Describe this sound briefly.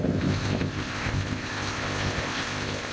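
A vintage tractor engine running steadily under load as the tractor pulls a mounted plough through the soil.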